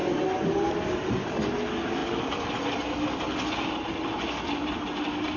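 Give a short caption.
London Underground 1996-stock Jubilee line train moving off.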